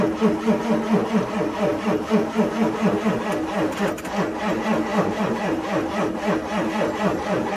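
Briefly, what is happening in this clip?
Ford 7.3L IDI diesel V8 cranking on its starter without catching.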